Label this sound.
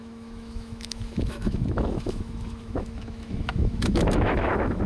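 beehive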